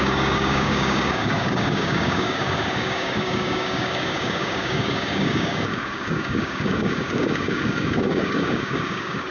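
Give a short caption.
Kubota M6040SU tractor's four-cylinder diesel engine running steadily under load while it tills the field.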